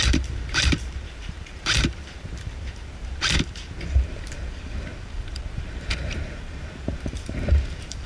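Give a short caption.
Four sharp single shots from an airsoft electric rifle, fired one at a time at uneven spacing, with rustling and handling of gear between them.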